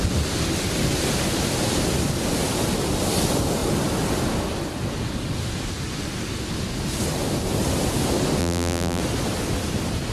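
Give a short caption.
Ocean surf breaking.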